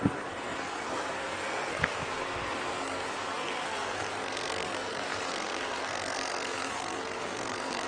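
A distant engine droning steadily under a hiss of wind and surf, with a few low thumps of wind or handling on the microphone at the start and a single click about one and a half seconds in.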